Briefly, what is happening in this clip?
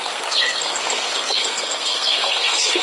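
A chorus of small birds chirping and singing over a steady hiss like running water.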